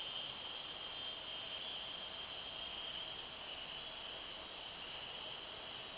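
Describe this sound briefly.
Jungle insect chorus: several steady, high-pitched drones at different pitches layered over one another, with a fainter lower drone beneath.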